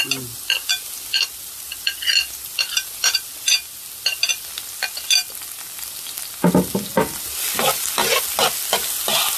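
Chopped onion and green onion frying on high heat in oil in a nonstick pan, crackling with irregular sharp pops. About seven seconds in, knocks and scrapes against the pan begin and the sizzle rises into a steadier hiss.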